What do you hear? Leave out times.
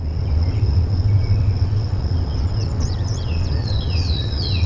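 Nature ambience fading in: a steady high insect trill, like a cricket, over a low rumble.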